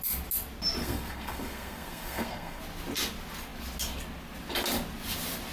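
Tailor's shears, ruler and shirt cloth being handled on a cutting table: a few scattered sharp clicks and knocks with soft rustling of the fabric between them.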